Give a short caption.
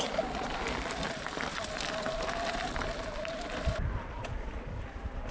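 Mountain bike rolling down a dirt trail with steady wind and trail noise.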